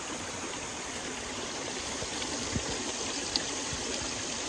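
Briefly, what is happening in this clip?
Steady rush of water flowing through shallow water.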